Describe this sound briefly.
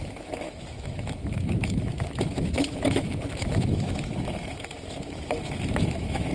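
Mountain bike riding over a rough, stony dirt trail: tyres crunching on loose dirt and stones and the bike rattling over bumps, with scattered sharp clicks.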